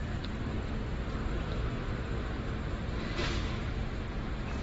臺灣大學綜合體育館, Da’an Dist., Taipei City - Outside the stadium
Outside the stadium, There are activities performed within the stadium, The cries of the masses
Da’an District, Taipei City, Taiwan, 25 July 2015, ~19:00